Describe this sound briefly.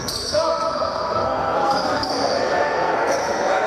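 A basketball bouncing on a hardwood gym floor during play, with players' voices calling out, echoing in a large hall.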